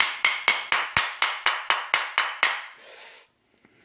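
Dead-blow hammer tapping a wrist pin through a Honda K20A2 piston and K20A3 connecting rod: a steady run of light, ringing taps, about four a second, that stops about two and a half seconds in.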